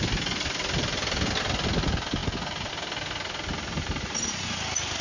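A motor vehicle's engine idling close by, low and uneven at first, then steadier after about three seconds.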